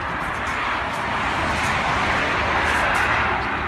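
Steady indistinct background noise, an even hiss with a low rumble underneath and a few faint clicks, with no single event standing out.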